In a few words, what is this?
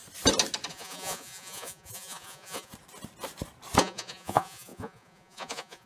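plastic wrapping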